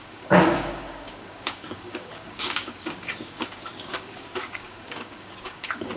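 A person eating a sweet: a short breathy sound about half a second in, then scattered small clicks of chewing and mouth sounds.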